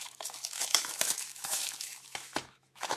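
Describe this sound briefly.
Cardboard box of O-Pee-Chee Platinum hockey cards being opened and its foil packs torn open: crinkling and tearing in three long bursts with short pauses between them.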